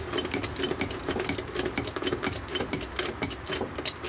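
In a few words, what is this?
hub puller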